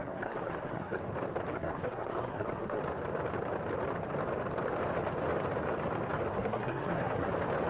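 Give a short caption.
Steady rain falling, a muffled, even hiss without distinct drops, slowly growing louder.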